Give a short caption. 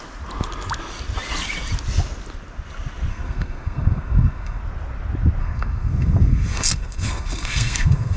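Handling a kayak on calm water: splashes of the paddle in the water and a few sharp knocks against the kayak hull.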